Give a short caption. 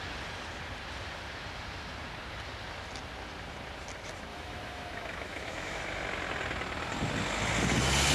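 A car drives past close by.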